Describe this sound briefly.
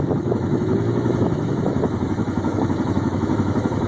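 ATV engine idling steadily, a low, fast-pulsing run that neither rises nor falls.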